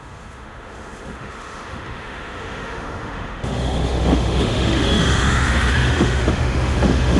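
A soft rush of passing-air noise builds for a few seconds. About three and a half seconds in it gives way to a diesel railcar train passing close by: a steady low engine drone with the rapid clatter of its wheels over the rail joints.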